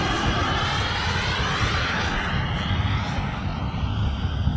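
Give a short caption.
Radio-controlled scale model jet flying past low with its landing gear down.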